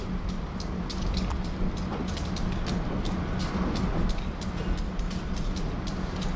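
Diesel locomotive moving slowly toward the listener, its engine giving a steady low rumble and hum, with many quick sharp clicks coming irregularly over it.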